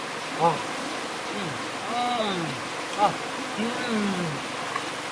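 A man humming short wordless 'mm' sounds, about one a second, most of them falling in pitch and a few rising, over the steady rush of a river.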